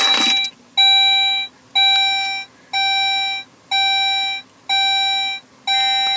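Saab 9-5 dashboard warning chime beeping seven times, about once a second, as the ignition comes on and the information display runs its self-check. A short knock comes just before the first beep.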